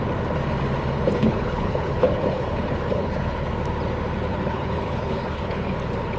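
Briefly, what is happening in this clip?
The Cummins ISM diesel of a 2007 International 9200i truck tractor running as the truck pulls away at low speed, slowly growing fainter.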